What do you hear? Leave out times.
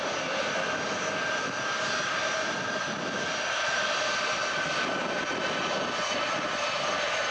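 Boeing C-17A Globemaster III's four Pratt & Whitney F117 turbofan engines running at taxi power: steady jet noise with high whining tones that drift slowly in pitch.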